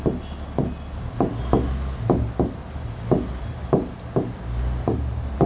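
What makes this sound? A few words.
stylus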